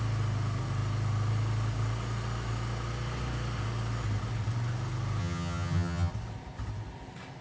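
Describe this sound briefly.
Yamaha Bear Tracker 250 quad's single-cylinder four-stroke engine running just after a carburettor rebuild.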